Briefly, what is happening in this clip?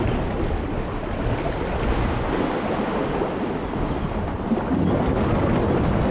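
Sea waves washing in and falling back, with wind buffeting the microphone.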